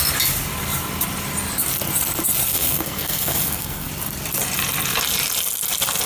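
Cornflour-coated soya chunks dropped into hot oil in a kadai, sizzling and crackling from about five seconds in and growing louder toward the end. Before that come only a few faint clicks of the chunks being handled in a steel bowl.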